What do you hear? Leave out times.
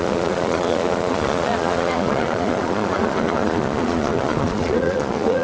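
Small ride-on park train running steadily along its track, heard from aboard a passenger car: a continuous rumble and rattle of the wheels and cars, with a steady hum.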